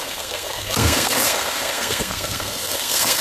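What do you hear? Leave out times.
Brush being cleared with a long-handled hooked blade: a few sharp chops into stems.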